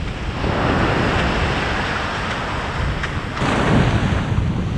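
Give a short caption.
Surf breaking and washing in over sand, with wind buffeting the microphone.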